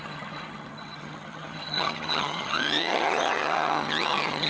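Arrma Typhon 3S RC buggy running on pavement from about two seconds in, its brushless electric motor whining up and down in pitch as the throttle is worked, over a rush of tyre noise.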